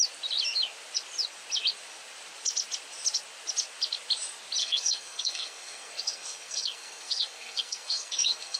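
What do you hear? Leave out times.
White wagtail (black-backed Japanese race, Motacilla alba lugens) calling almost without pause.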